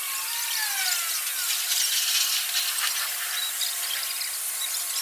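Vintage streetcar's steel wheels squealing and grinding against the rails as it rounds a tight curve. A high scraping hiss runs throughout, with a couple of squeals sliding down in pitch about a second in.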